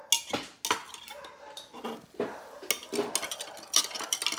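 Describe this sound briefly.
Metal spoon stirring orange drink in a glass mug, clinking again and again against the glass in quick, irregular strokes.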